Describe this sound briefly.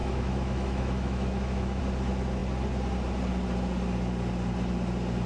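A light aircraft's engine heard from inside the cockpit, a loud steady drone during landing approach and rollout.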